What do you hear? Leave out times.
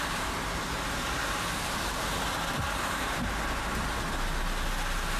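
A car driving through heavy rain.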